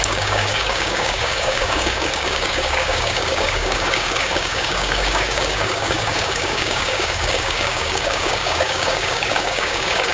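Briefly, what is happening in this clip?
Water from a homemade mini submersible pump pouring in a steady stream out of a small pipe spout onto the ground.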